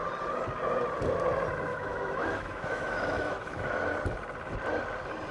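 Radio-controlled rock crawler's electric motor and gears whining as it drives, the whine stepping up in pitch a little before halfway and holding there.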